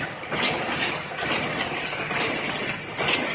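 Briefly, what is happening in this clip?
Corrugated cardboard partition assembly machine running.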